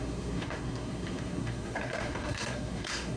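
Light, sharp plastic clicks and taps from an RC transmitter and a small Phillips screwdriver as the transmitter's battery cover is unscrewed and taken off: one click about half a second in, then several in quick succession in the second half.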